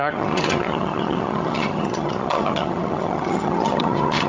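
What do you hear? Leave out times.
Scattered light clicks and clatter of hand work in a car's engine bay, with tools and fittings being handled around the radiator plumbing.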